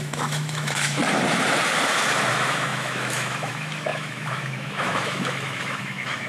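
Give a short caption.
A few sharp clicks.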